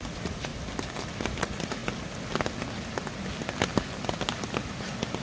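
Heavy rain falling steadily, with frequent sharp, close drop hits standing out from the hiss. It cuts in abruptly just after the start.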